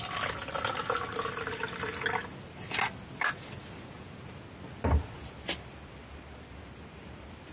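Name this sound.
thermos pouring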